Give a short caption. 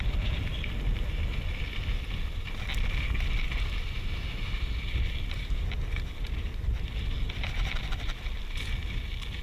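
Mountain bike rolling over a rocky dirt trail, with tyre and chassis noise and wind buffeting the handlebar-mounted camera's microphone.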